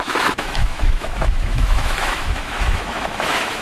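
Bubble wrap and a cardboard box rustling and crinkling in irregular crackles as a watermaker pump on its wooden board is lifted out, over a low rumble.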